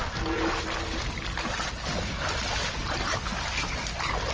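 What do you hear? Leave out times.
Splashing, sloshing and rustling of a person wading and crawling through water hyacinth in a muddy marsh, a dense run of crackles over a steady low rumble.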